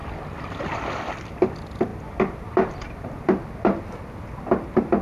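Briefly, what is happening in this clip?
Irregular sharp knocks and taps over a faint wash of water while a large fish is played on a heavily bent rod and reel.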